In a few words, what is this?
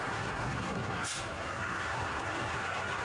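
truck engine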